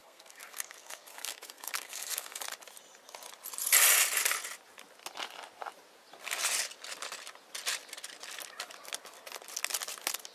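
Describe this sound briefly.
Thin plastic bags crinkling and being snipped open with scissors, with small plastic toy bricks clattering out onto a plastic plate in several loud bursts.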